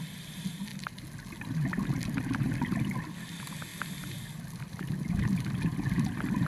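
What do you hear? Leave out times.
Scuba diver breathing through a regulator underwater: a short hiss as each breath is drawn.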